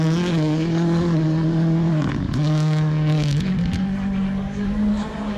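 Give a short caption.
World Rally Car engines at high revs, passing on a gravel stage. The engine note holds, dips briefly and steps in pitch with gear changes and throttle lifts.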